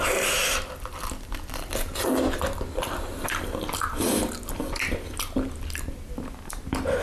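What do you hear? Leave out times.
A person chewing and biting cooked beef innards, with irregular sharp mouth clicks and short noisy bursts throughout.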